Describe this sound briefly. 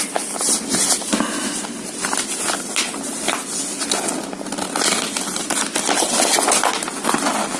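Hands handling paper and cardboard packaging: a folded paper instruction leaflet rustling as it is leafed through, and a small cardboard box with plastic-wrapped contents crinkling as it is opened, with many short, scattered rustles and clicks.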